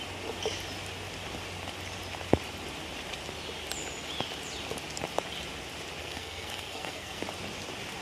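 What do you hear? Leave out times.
Steady rain falling, with scattered sharp ticks of drops and short high chirps now and then.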